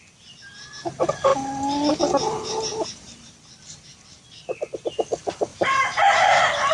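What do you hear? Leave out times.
Chickens calling.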